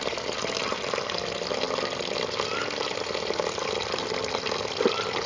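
Knife slicing lengthwise through a peeled raw green papaya on a woven bamboo tray, a wet cutting sound with a short click at the start and another near the end, over a steady background hiss.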